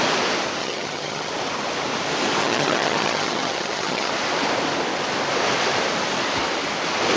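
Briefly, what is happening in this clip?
Ocean surf: small waves breaking and washing up a sandy beach.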